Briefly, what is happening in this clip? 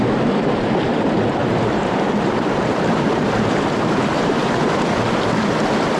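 Rushing water of a small rocky stream spilling over a low ledge and through riffles, a steady even wash.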